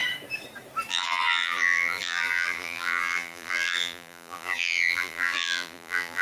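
Albino parrot giving a run of short squawks and chattering calls, about one a second, the loudest about one and a half seconds in.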